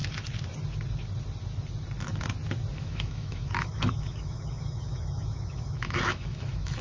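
Short rustles and scrapes of black deco mesh being tucked and pulled between the pins of a wreath-making board, with a sharp click about four seconds in, over a steady low hum.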